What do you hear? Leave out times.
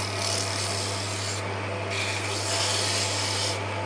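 Wood lathe running with a steady low hum while a turned spindle spins. Loose wooden captive rings on it rub and scrape against the turning wood and the hands holding them, coming and going in hissy stretches.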